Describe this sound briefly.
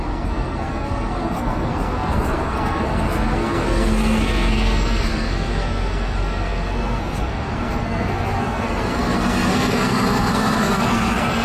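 Mercedes-Benz city bus driving up and passing with its engine running, over street traffic noise.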